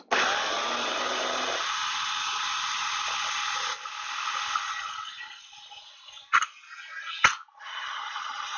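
Electric mini food processor running as it kneads soft flour-and-milk dough: the motor runs steadily for about three and a half seconds, then more roughly and unevenly as it works the dough, with two sharp knocks about six and a half and seven and a half seconds in, then steadily again near the end.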